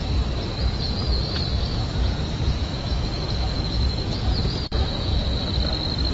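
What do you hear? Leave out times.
Insects trilling in a steady high drone, with small chirps riding on it and a faint low rumble underneath.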